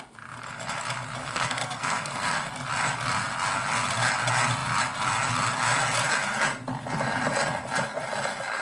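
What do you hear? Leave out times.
Restored 1940s enclosed two-speed breast drill being hand-cranked, its gears whirring with fine rapid ticking as the twist bit bores into plywood.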